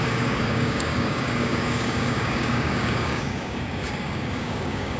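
Steady machine hum and rumble, with a low hum under a hiss that eases slightly after about three seconds.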